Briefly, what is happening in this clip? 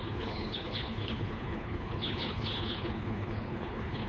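EMD G22AR diesel-electric locomotives idling at a standstill: a steady, even low hum. Birds chirp repeatedly over it throughout.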